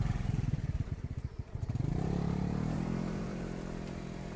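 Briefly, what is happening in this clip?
Motorcycle passing close by.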